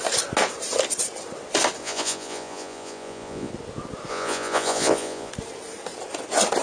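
VHS tapes clacking and knocking as they are handled, shuffled and set down: a few sharp clicks spread apart, with a quicker cluster of knocks near the end, over soft handling rustle.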